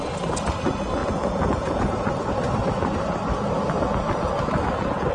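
A golf cart driving along a paved road: a steady rumble of the ride with many small rattles and knocks from the cart.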